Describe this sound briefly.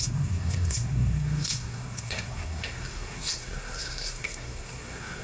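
Shell being peeled by hand off a hard-boiled hen egg: irregular small crackles and clicks as bits of shell crack and snap away.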